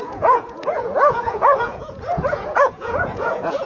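Several dogs barking and yipping in quick, short, high calls, many of them overlapping.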